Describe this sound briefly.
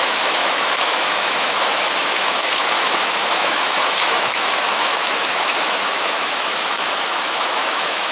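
Steady rain: an even hiss with many single drops ticking through it.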